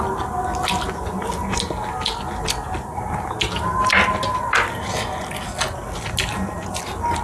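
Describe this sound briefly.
Close-up wet eating sounds of a man eating rice and spicy potato curry by hand: sticky clicks and lip smacks while chewing, with soft squelching as his fingers mix the rice and curry.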